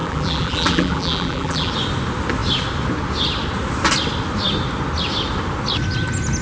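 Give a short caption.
House sparrows chirping.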